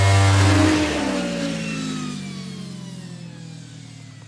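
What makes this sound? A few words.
snowmobile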